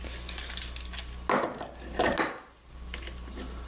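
Metal DowelMax dowelling jig being handled and repositioned: a handful of light metallic clicks and clinks from its parts, the loudest about one and a half seconds in.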